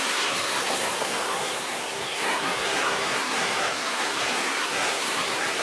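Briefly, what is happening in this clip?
Small waves washing up a sandy beach, the surf swelling and easing as each wave comes in.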